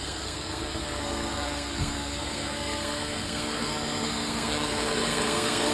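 Electric motors and propellers of a quadcopter running with a steady buzzing hum, growing slowly louder as it flies in close. A single short knock comes nearly two seconds in.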